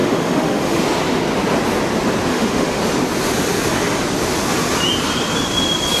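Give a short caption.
New York City subway train pulling into an underground station: a loud, steady rumble of wheels on the rails.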